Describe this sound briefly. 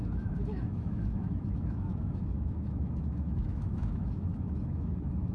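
Airliner cabin noise on the ground just after landing: a loud, steady low rumble of engines and wheels that slowly fades as the aircraft slows.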